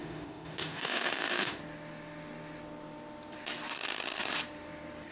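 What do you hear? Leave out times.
Electric arc welding on aluminium tube, a crackling hiss that comes and goes with the arc.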